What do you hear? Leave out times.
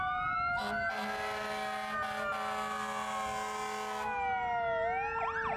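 Several fire truck sirens wailing and yelping over one another as the trucks pass.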